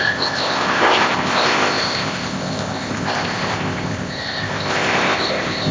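Shallow water washing and lapping at the shore, with wind on the microphone; the wash swells about half a second in and again near the end.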